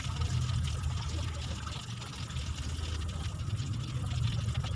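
Breaded chicken deep-frying in a wok of hot oil in the last minutes of cooking, with the pieces floating at the surface. The oil bubbles with a steady sizzle full of fine crackles over a low steady hum.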